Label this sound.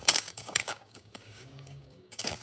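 zipper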